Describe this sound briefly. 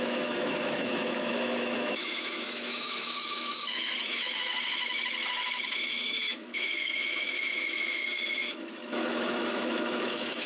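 Bandsaw cutting through a thick wooden block, its noise changing in pitch and tone as the curved cut is fed through, with two brief dips.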